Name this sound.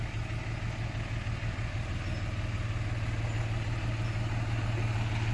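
tractor engine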